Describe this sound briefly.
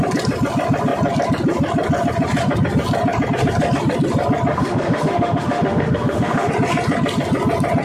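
Small outrigger bangka's motor running steadily under way, an even fast low putter with a steady drone over it, and water splashing along the hull and outrigger.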